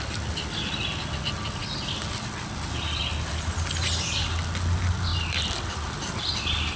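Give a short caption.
Chihuahua puppies whimpering.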